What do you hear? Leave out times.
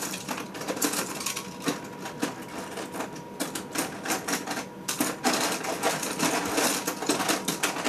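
Small plastic toy pieces clattering as a hand rummages through a storage bin: a dense, continuous run of small clicks.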